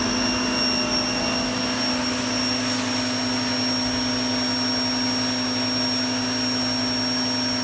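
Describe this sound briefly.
SUNGOLDPOWER 2200 W electric pressure washer running and spraying.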